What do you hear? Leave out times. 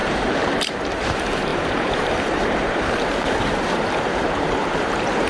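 Mountain stream running steadily.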